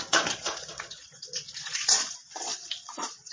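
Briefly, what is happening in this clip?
Nuts, dals and dried red chillies frying in hot oil in a steel kadai.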